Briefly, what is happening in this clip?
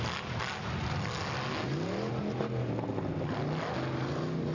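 Full-size V8 demolition derby car engines revving hard, their pitch climbing and falling over and over as the cars back up and charge.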